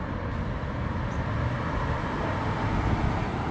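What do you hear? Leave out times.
Road traffic noise.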